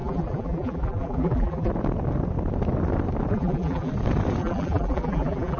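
Wind buffeting the phone's microphone from a moving van, over a steady rumble of road and engine noise.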